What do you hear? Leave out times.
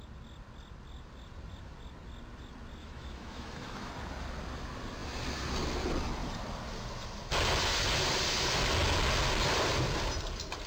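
Box truck hitting a low railroad bridge's overhead crash beam. Traffic noise builds as vehicles approach.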